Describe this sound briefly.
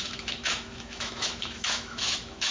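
Scissors snipping through a sheet of paper in a run of short, uneven cuts.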